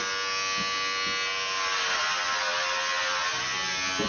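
Electric hair clipper running with a steady buzz while it trims a man's bangs.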